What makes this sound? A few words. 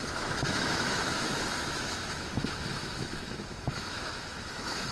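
waves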